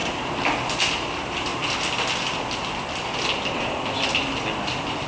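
Room tone of a small room, a steady low hum and hiss, with a few soft clicks, two of them close together just after half a second in and fainter ones later.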